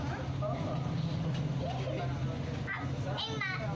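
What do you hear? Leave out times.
Steady low hum of a light-rail train in motion, heard from inside the cabin. Children's voices chatter over it.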